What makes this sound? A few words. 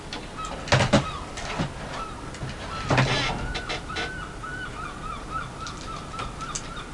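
laptop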